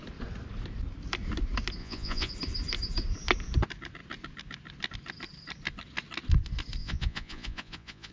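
Hand grease gun being pumped into the excavator's grease fittings: a quick, even run of faint clicks, about four a second, with a few brief high squeaks.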